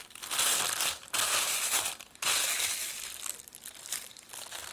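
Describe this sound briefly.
Gloved hands working sticky bread dough in a glass bowl: soft irregular sticky slaps and glove crackles.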